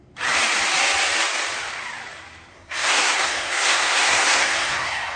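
Handheld electric angle grinder switched on twice, giving a loud hissing whir each time that starts suddenly and dies away over about two seconds as it winds down.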